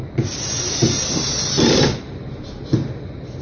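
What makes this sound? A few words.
servo motor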